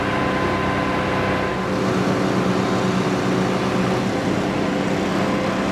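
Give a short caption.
Fire trucks' diesel engines running steadily, with steady high whining tones over the engine note. The mix changes abruptly several times.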